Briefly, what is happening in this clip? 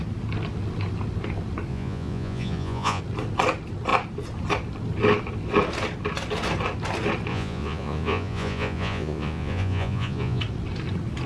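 A person chewing and crunching fried food, mostly French fries.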